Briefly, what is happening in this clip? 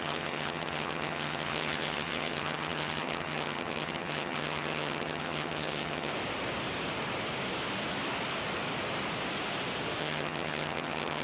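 Loud, steady wind rush of the airflow over a biplane's wing in flight, blasting a wing-mounted camera's microphone.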